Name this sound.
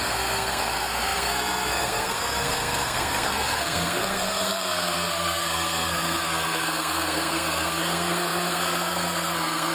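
quadcopter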